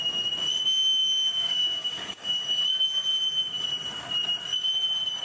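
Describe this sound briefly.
Rail train of flatcars loaded with long welded rail rolling past, its wheels rumbling on the track with a steady high-pitched squeal that wavers slightly in pitch.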